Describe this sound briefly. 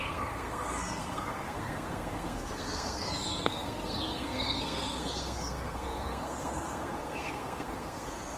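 Birds chirping and calling outdoors.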